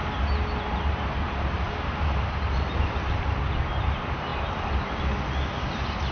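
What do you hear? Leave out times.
Steady outdoor rumble and hiss of wind on the microphone.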